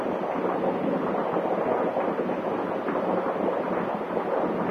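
Steady rush of strong test wind driving a small DyoCore SolAir wind turbine, its blades spinning, with a steady low hum under the noise.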